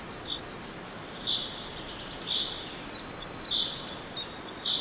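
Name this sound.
bird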